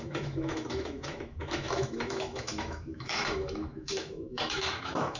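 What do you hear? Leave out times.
Sewing machine fitted with a walking foot, stitching slowly.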